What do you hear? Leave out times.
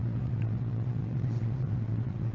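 A steady low hum with faint background hiss, with no other distinct event: room or equipment noise during a pause in speech.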